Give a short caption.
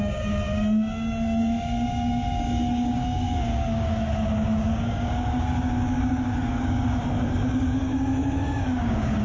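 The brushless motors and 5-inch propellers of an ImpulseRC Apex FPV quadcopter (iFlight 1750KV motors) whining steadily, the pitch wavering slightly with throttle.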